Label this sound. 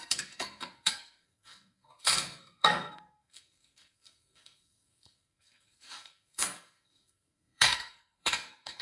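dishes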